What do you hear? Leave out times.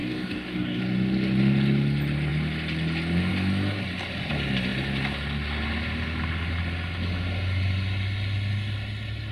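Two coupled Siemens Desiro VT642 diesel multiple units passing and pulling away: diesel engine drone whose pitch falls as the train goes by, over a steady clatter of wheels on the rails.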